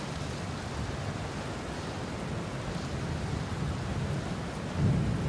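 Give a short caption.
Heavy rain falling steadily.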